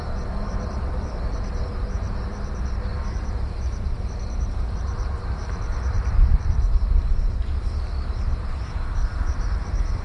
蘭陽大橋, Yilan County - Trains traveling through
Traffic Sound, Trains traveling through
Sony PCM D50+ Soundman OKM II
Wujie Township, 五結堤防道路, July 2014